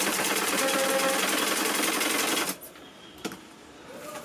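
Sewing machine stitching a seam at a rapid, even rate, then stopping abruptly a little under three seconds in; a single sharp click follows.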